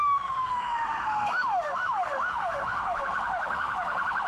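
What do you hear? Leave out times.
Two UK police sirens, a Whelen Alpha and a Redtronic, sounding together on a police van and an unmarked police car. A fast-pulsing priority tone runs throughout.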